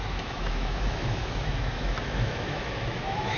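Car driving over snow, heard from inside the cabin: a steady low rumble of engine and tyres.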